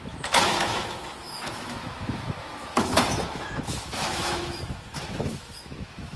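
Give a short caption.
Natural-gas automated side-loader garbage truck emptying residential carts.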